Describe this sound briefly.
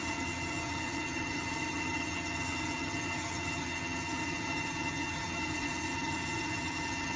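Steady whirring of an xTool D1 laser engraver setup: its cooling fans, air assist pump and exhaust vent fan, with several fixed whining tones over a low hum.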